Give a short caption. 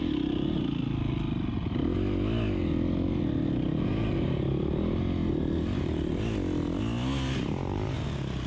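2013 KTM 250 XC-F's 250 cc four-stroke single-cylinder engine running hard under load, its revs rising and falling continually.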